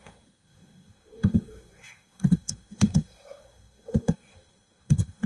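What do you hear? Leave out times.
Typing on a computer keyboard: irregular key clicks in short runs, with pauses between them.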